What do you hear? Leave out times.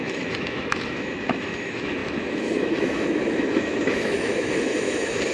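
Train hauled by an Irish Rail 071 class diesel locomotive running along the line, heard from a window: a steady rumble with scattered sharp clicks.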